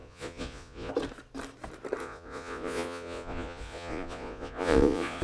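Packaging of a Blue Snowball microphone being handled as hands try to open it: faint scattered crinkling and rustling, a little louder about five seconds in.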